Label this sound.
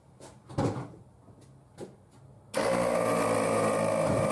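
air compressor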